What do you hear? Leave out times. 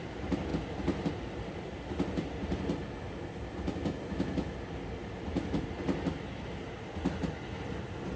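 An electric locomotive hauling new Seibu 40000 series cars on delivery passes close by: a swelling rumble as the locomotive goes past.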